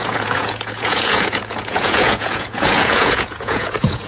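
Crinkling and rustling of a clear plastic bag as a fabric fanny pack is pulled out of it and handled, with a few sharp clicks near the end.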